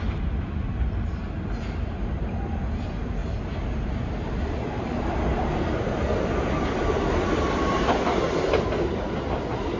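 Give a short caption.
New York City Subway train running into an underground station: a heavy rumble with wheels clacking over rail joints.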